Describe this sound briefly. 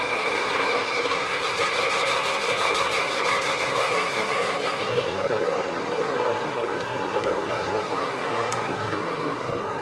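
Milling machine running a boring head, its boring bar cutting the cast-iron end boss of a milling vise to open the screw hole for a bush.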